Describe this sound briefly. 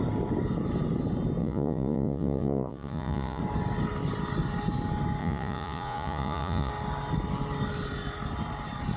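Fliteboard Ultra eFoil's electric motor and propeller running under the board, a steady whine over a loud rush of wind and water.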